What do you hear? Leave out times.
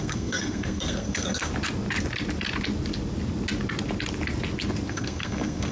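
Bobcat kittens suckling on bottle nipples.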